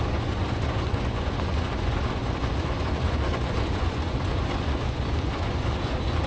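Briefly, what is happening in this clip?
Steady low rumble of a car's cabin in rainy traffic: engine and road noise, with the hiss of rain on the car.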